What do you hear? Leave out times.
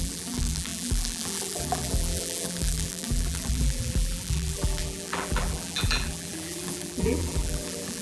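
Chopped red onion sizzling in hot olive oil in a nonstick frying pan, with a wooden spatula scraping it out of a bowl and stirring it around the pan.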